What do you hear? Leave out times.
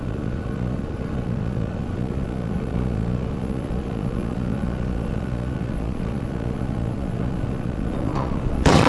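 A steady low hum.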